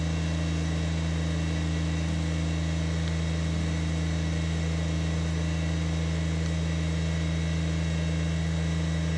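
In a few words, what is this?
tractor engine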